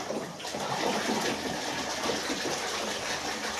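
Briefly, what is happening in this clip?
Rinse water sloshing and splashing in the turning drum of a Hoover Dynamic Next DXA610IW3 washing machine during the rinse of a Wool & Silk cycle.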